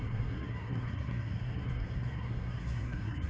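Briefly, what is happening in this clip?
A steady machine hum with a few constant tones, unchanging throughout.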